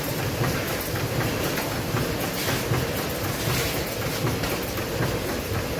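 Automatic bhujia packing machine running, a steady rhythmic mechanical noise of its packet-forming and sealing cycle, with a pulsing low rumble and faint repeated clicks.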